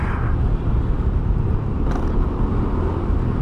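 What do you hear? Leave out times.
Steady engine hum and road noise of a moving road vehicle.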